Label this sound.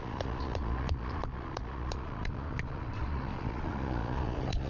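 traffic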